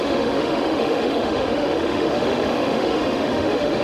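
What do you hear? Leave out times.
Tank cars of a fast-moving freight train rolling by, their steel wheels running on the rails in a steady, loud rumble.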